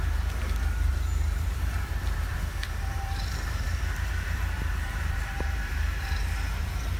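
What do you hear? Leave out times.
Tabby cat purring steadily while its head is stroked.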